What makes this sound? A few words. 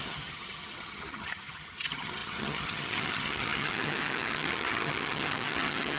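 sea waves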